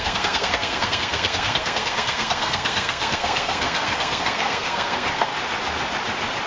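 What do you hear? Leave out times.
The Great Laxey Wheel, a 72-foot water wheel, turning with a steady rush of water pouring through its buckets.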